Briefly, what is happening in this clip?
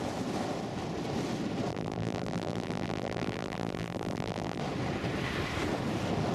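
Boeing 767-200ER airliner on final approach to land, gear down.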